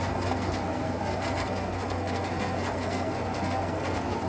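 Cab interior sound of an EMD FP9A diesel locomotive under way: the 16-cylinder 567 prime mover running steadily with the rumble of wheels on the rails.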